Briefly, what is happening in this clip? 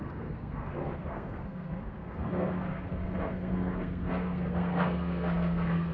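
Rolls-Royce Merlin V12 engines of a pair of Spitfires running on low display passes.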